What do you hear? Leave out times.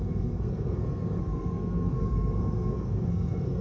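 Steady cabin noise inside a Boeing 717-200: its two rear-mounted Rolls-Royce BR715 turbofans running at a constant setting, a continuous low drone with a faint steady whine over airflow hiss.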